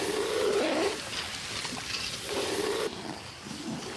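Syrup boiling in a metal wok over a wood fire, with a wavering animal call, the loudest sound, about half a second to a second in and again near three seconds.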